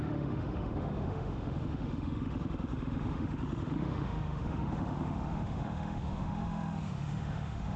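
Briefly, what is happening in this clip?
Dirt bike engine running under way, its pitch rising and falling with the throttle, with wind buffeting the helmet-mounted microphone.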